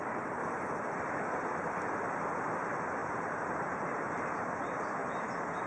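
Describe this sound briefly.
Steady outdoor background noise of distant road traffic.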